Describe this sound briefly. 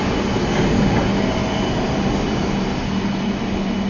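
Shinkansen train moving along the station platform.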